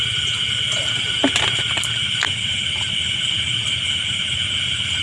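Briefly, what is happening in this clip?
Steady high chirring of night insects over the low, even hum of a portable butane stove burning under a pot. A few short handling clicks.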